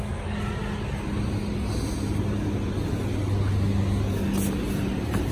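A steady low motor-vehicle engine hum with street noise, a few faint clicks near the end.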